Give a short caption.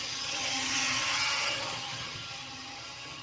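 HO-scale model train running on the layout's track, a steady electric motor whine with rolling wheel noise.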